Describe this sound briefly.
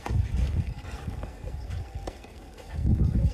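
Open-air ambience at a clay tennis court between points: indistinct distant voices, a few isolated sharp taps, and bouts of low rumble from wind on the microphone.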